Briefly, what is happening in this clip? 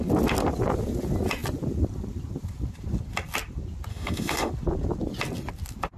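Chef's knife chopping carrots on a wooden cutting board.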